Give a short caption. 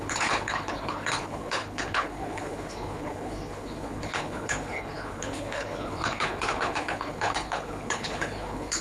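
A spoon clinking and tapping quickly against a small bowl as icing is stirred.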